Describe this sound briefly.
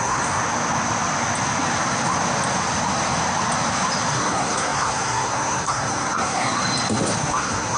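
Steady outdoor background hiss with a constant thin high-pitched whine, scattered faint short chirps, and a few sharp clicks.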